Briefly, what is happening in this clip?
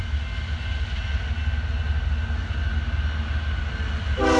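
BNSF diesel freight locomotives approaching with a low rumble that grows louder.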